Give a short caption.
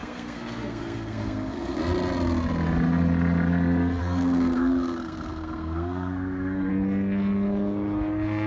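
Radio-control model aeroplane's motor and propeller in flight. Its pitch rises and falls with throttle changes and with the plane's passes.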